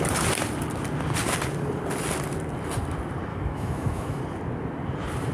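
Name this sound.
footsteps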